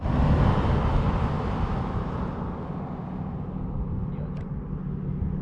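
A car passes on the highway close by. Its tyre and road noise is loudest at the start and fades as it drives away, leaving a steady low rumble. A single short click comes near the end.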